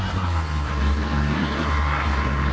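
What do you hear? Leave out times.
Street traffic.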